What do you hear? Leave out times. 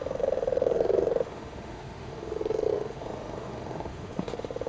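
Male common frogs croaking in a breeding chorus at their spawn.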